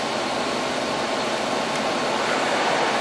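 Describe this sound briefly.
Steady, even background hiss of room noise with no other events, like a fan or air conditioning running.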